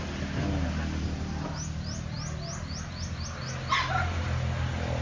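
A dog barking about three and a half seconds in and again at the end. In the middle there is a rapid run of about eight short, high, rising chirps, over a steady low hum.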